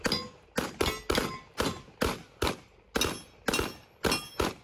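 Semi-automatic pistol fired in rapid succession, a long string of about seventeen sharp shots at roughly three a second, the spacing slightly uneven.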